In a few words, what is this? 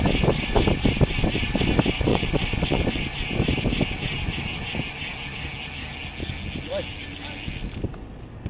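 wind noise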